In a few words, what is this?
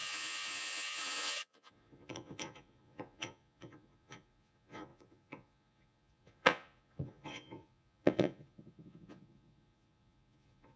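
rotary tool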